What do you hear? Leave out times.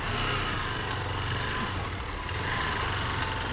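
Motorcycle engine running with wind and road noise while riding, a steady low rumble.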